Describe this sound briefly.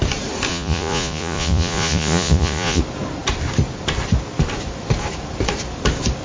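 Wide flat watercolor brush sweeping back and forth across watercolor paper, making faint scratchy swishes with light ticks.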